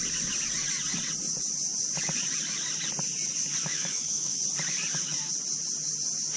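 Steady high-pitched insect drone from the mangroves, unbroken throughout, with a few faint ticks.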